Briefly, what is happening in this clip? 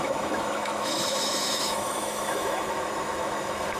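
Scuba diver breathing through a regulator underwater.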